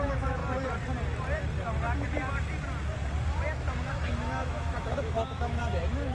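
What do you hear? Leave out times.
Tractor diesel engines running with a steady deep rumble, with many voices of a crowd over it.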